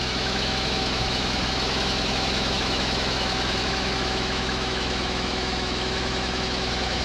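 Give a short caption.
1978 Roper 20T garden tractor's rebuilt 20 hp Onan flat-twin engine running steadily on its first start after the rebuild.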